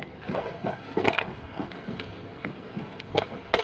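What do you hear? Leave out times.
Hammer striking a screwdriver held against the metal housing of a disassembled vehicle starter motor.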